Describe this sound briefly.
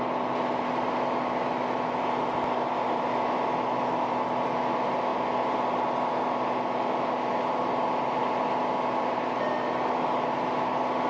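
Piper Cherokee Six's six-cylinder Lycoming engine and propeller droning steadily in flight, heard inside the cabin at a constant power setting.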